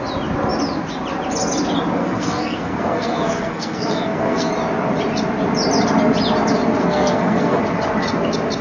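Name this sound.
goldfinch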